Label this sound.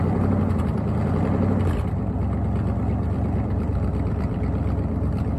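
truck engine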